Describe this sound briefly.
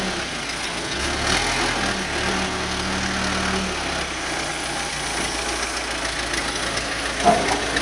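Case 580E backhoe loader's engine idling steadily, with a few short, sharp knocks over it.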